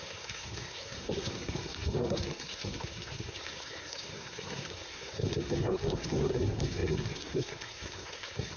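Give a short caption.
Water trickling and pouring from a pipe outlet into a garden fish pond, steady throughout, with several short low rumbles.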